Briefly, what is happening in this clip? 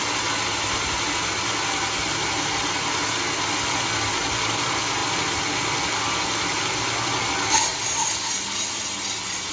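Homemade bandsaw sawmill running steadily.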